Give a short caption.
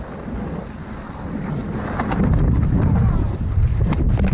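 Wind rushing over the microphone and skis scraping on snow during a fast downhill ski run.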